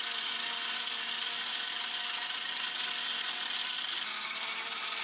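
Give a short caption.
Electric mixer-grinder running, grinding coconut, salted mango and green chillies into a thick chutney in its steel jar.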